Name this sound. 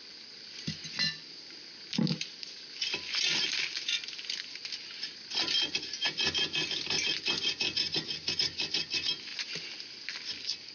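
ratchet wrench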